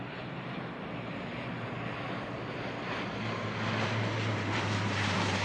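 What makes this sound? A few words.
jet engine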